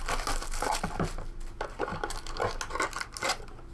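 Foil trading-card pack being torn open and crinkled by hand: a string of short, irregular crinkling rustles.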